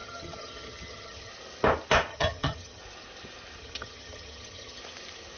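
Eggs being cracked: four quick, sharp taps of eggshell against the rim of a bowl, over a low steady hiss of frying.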